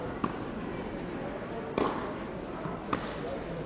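Tennis ball being hit in a practice rally: three sharp pops about a second and a half and then a second apart, the middle one the loudest. A steady murmur of people chatting in a large hall runs underneath.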